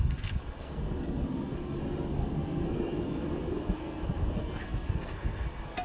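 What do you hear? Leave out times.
Wind buffeting the camera microphone on the kayak's bow, a steady low rumble, with a few light clicks scattered through it.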